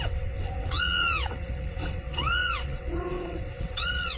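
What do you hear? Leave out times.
A young kitten meowing.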